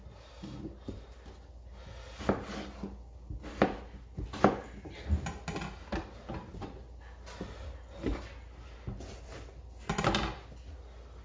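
Chef's knife cutting gold potatoes on a plastic cutting board: separate, irregular knocks of the blade on the board, with a longer clatter near the end.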